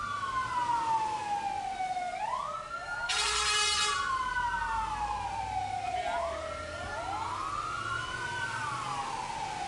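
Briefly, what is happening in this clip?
Fire engine siren wailing.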